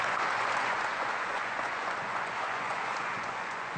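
Audience applauding, a dense steady clapping that slowly dies down over the last second or so.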